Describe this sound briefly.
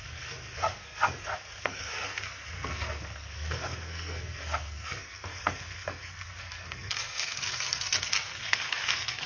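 Noodles stir-frying in a non-stick pan, stirred and tossed with a wooden spatula: light sizzling with occasional scrapes and taps of the spatula.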